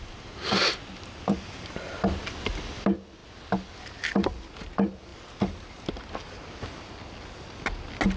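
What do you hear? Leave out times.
Hatchet chopping into a wooden spoon blank held upright on a stump chopping block.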